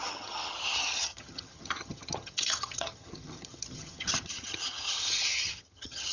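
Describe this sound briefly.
Close-miked chewing and mouth sounds of a person eating soft cream-topped cupcake from a spoon: many short smacks and clicks of lips and tongue.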